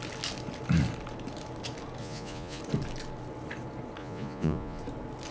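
A person chewing braised beef short ribs, with soft wet clicks and smacks scattered through.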